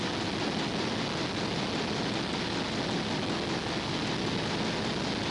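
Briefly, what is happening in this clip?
Steady, even hiss with no other sound in it.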